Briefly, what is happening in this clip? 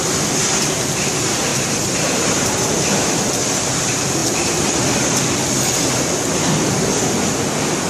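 Large horizontal stator coil winding machine running, its winding former turning and drawing copper wire into coils: a steady rushing noise.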